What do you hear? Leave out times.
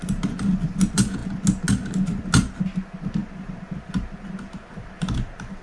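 Penn Senator 113H fishing reel parts and small tools being handled during servicing: irregular light clicks and taps of metal parts, with low rubbing and handling sounds in between.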